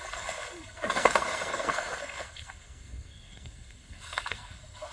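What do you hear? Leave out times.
Muddy shallow water splashing and sloshing as a cast net is hauled through it, in several irregular bursts.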